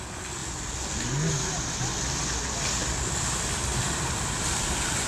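Wall fountain splashing steadily, water from its spouts and a tall jet falling into the basin.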